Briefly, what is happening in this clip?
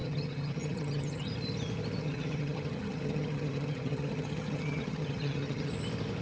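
Johnson 9.9 hp outboard motor running steadily at low speed, pushing the boat along slowly. Birds chirp now and then over it.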